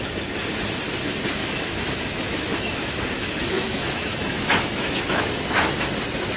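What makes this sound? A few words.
train wagons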